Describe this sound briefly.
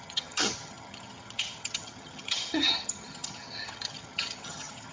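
Hard sucking at the open end of a giant tiger prawn's shell to draw the meat out: scattered clicks and wet sucking noises.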